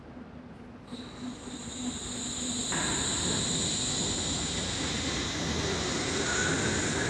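Wuppertal Schwebebahn suspension railway car moving through the station under its overhead steel rail. A steady high electric whine starts about half a second in, and a couple of seconds later the noise of the running gear builds and holds.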